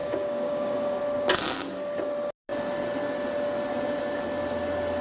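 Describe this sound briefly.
MIG welder tack-welding 2 mm steel.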